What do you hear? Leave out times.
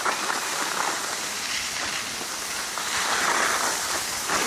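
Skis sliding and scraping over packed snow.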